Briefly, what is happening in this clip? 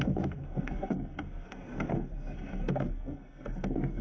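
Surf boat under oar: water splashing and rushing along the hull, with many sharp knocks from the oars working in their rowlocks.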